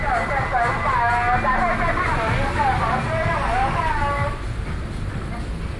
Wufu 4th Rd., Kaohsiung City - walking on the Road
walking on the Road, Various shops sound, Traffic Sound, Convenience Store
Binaural recordings